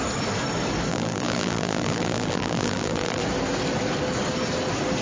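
Children's vehicle carousel turning, its platform and drive giving a steady mechanical rattle and clatter. A faint steady tone joins about halfway through.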